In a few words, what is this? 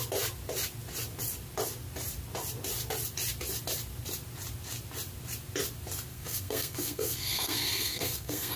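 shaving brush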